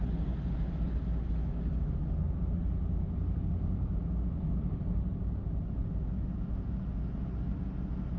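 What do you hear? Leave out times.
Road noise inside a moving vehicle's cab: a steady low rumble from the engine and tyres.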